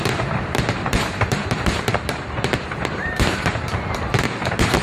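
Fireworks going off in rapid succession: many sharp bangs and crackles, several a second, with a brief rising whistle about three seconds in.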